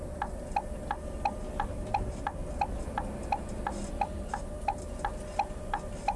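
Scania coach's diesel engine running on a mountain descent with the engine brake in use, heard from inside the cab as a steady low rumble. Over it a sharp, pitched ticking repeats evenly about three times a second.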